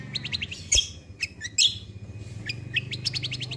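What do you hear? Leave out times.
Caged kecial kombo (cucak kombo) singing: quick rattling trills and sharp high chips in a long run.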